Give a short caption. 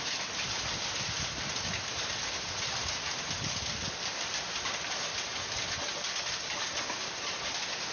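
Rainstorm: rain falling steadily on leaves and pavement.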